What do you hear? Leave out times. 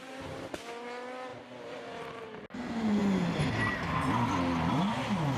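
Rally cars on a tarmac stage passing one after another, their engines revving hard, the pitch dropping and climbing again and again as they brake and accelerate through hairpins, with some tyre squeal.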